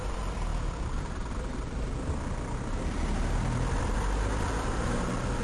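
Ford Transit van's engine running as the van pulls round in a turn across the road, over a steady low rumble.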